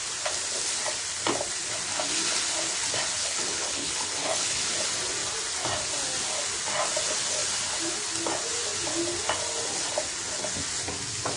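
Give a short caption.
Chickpeas sizzling in oil in a frying pan while a spatula stirs them, with a steady hiss and scattered scrapes and taps of the spatula against the pan.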